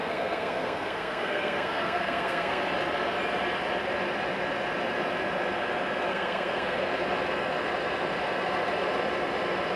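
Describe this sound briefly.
Handheld gas torch on a yellow cylinder, its flame hissing steadily while brazing copper refrigerant pipe on a compressor.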